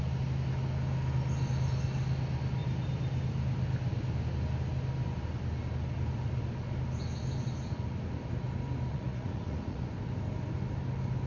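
Low, steady diesel engine rumble from an approaching freight train's locomotive, before it sounds its horn.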